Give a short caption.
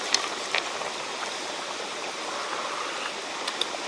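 Steady rush of a rocky forest stream mixed with a pot of soup bubbling at the boil, with scattered sharp clicks.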